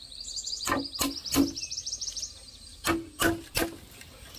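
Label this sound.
chopping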